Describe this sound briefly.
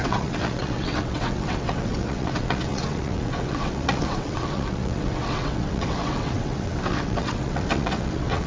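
Light scattered taps and short scrapes of a small flat-blade screwdriver spreading soft flexible glue over a reinforcement strip on the inside of an RC car body, a few sharper clicks among them, over a steady low hum.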